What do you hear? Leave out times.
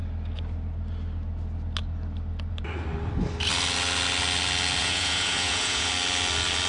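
Hilti Nuron TE4-22 cordless rotary hammer drilling into a concrete wall.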